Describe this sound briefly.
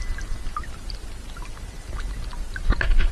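Muffled underwater sound of lake water moving against a submerged action camera.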